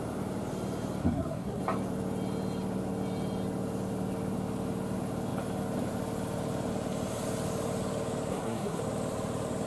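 Tobu 8000-series electric train passing, with a steady hum and two brief clanks about a second and a half and one and a half seconds in.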